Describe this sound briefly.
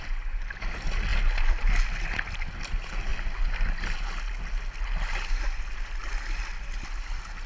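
Fast river water sloshing and splashing right at the microphone, held at the surface while floating in the current, over a steady low rumble.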